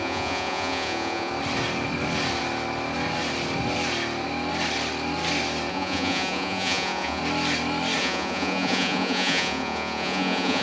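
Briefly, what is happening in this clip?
Petrol engine of a grass-cutting machine running continuously and dominating the sound, its pitch wavering up and down a little, with high hissy noise at times that may be the storm wind.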